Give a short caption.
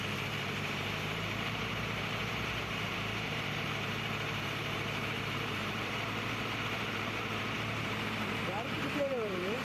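Heavy diesel engines of a JCB 3DX backhoe loader and a tipper truck running steadily while the truck works its way out of soft ground.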